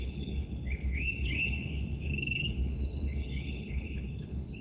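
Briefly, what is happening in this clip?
Woodland dawn chorus.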